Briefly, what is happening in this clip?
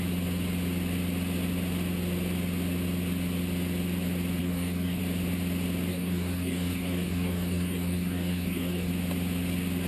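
Steady drone of a single-engine light plane's piston engine and propeller in cruise, heard from inside the cabin, holding one even pitch with no change in power.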